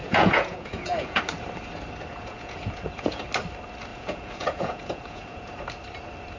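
Hand tools knocking and clinking in scattered strikes, the loudest pair about half a second in, over a faint steady tone.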